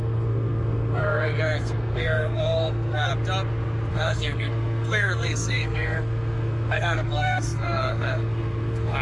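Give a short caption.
Car at steady highway cruise heard inside the cabin: a loud, even low drone of engine and road noise, with a few steady tones above it.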